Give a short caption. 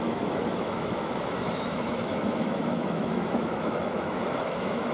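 Freight train of flat wagons rolling past at steady speed: a continuous rumble and clatter of wagon wheels on the rails.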